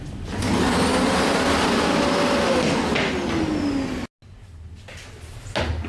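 A vacuum cleaner's motor running with a loud rushing noise, its whine rising and then sinking before it cuts off abruptly. Footsteps on wooden stairs follow near the end.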